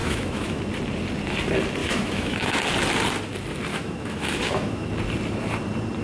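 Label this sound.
plastic wrap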